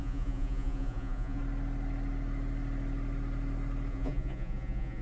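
John Deere 1025R's three-cylinder diesel engine idling steadily, with a steady hydraulic whine from the mower-lift circuit being worked. The whine stops with a click about four seconds in, and the engine note grows slightly louder.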